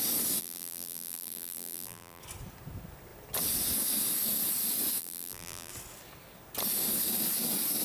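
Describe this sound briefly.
A spray gun hisses in three short bursts as it sprays roof coating onto clay tiles.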